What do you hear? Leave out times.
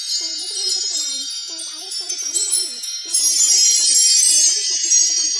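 Tinkling wind chimes, many high ringing tones layered together.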